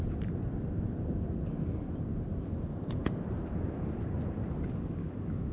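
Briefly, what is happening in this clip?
Steady low outdoor rumble throughout, with scattered light clicks and taps as small fishing tackle (pliers, a lure and its snap) is handled.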